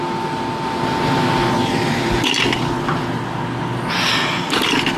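Vintage Doppelmayr DC-driven platter lift running: a steady electrical hum with two held tones from the drive and its converter. A sharp clack comes about two and a half seconds in, and a rustle with a few clicks near the end.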